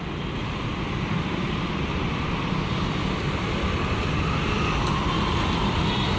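Road traffic on a busy city street, a steady rushing noise that grows slowly louder.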